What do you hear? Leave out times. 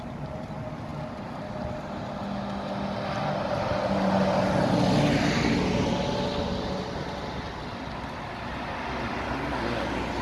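Road traffic passing along a main road: vehicles drive by one after another, each one swelling and fading with engine and tyre noise.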